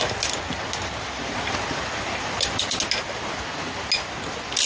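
Hand ratchet with a 5 mm Allen bit clicking as it loosens engine cover bolts. There is a short run of clicks at the start, a few separate clicks around three seconds in, and another short run near the end.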